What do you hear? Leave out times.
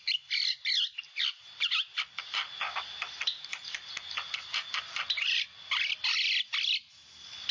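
Caged Javan myna singing vigorously: a long, dense stream of rapid chattering clicks, squeaks and short whistles, with only brief pauses.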